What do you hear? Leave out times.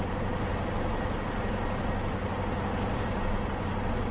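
Steady running noise of a car being driven, tyre and engine noise with a constant low hum and no sudden events.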